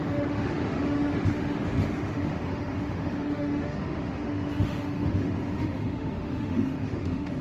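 KTX-Sancheon high-speed train pulling out of the station alongside the platform: a steady rumble of wheels and running gear with a steady low hum, and a few light clicks.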